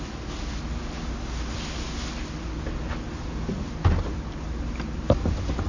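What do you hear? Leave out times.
Thin plastic drop sheeting being pulled down and spread over a workbench, rustling and crinkling steadily.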